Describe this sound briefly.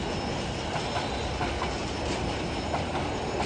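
A GM-EMD GT18LA-2 diesel locomotive passes close by.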